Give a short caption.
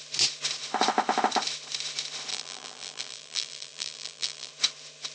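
Small handling noises as a brush cap is fitted over the carbon-brush spring in an old animal clipper's motor housing.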